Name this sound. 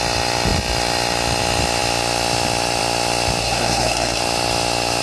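air compressor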